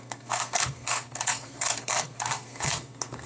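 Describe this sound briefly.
Plastic Rubik's Cube turned rapidly by hand during a timed solve.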